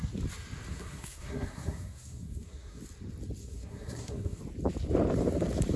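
A cow gives a low moo about four and a half seconds in, lasting about a second.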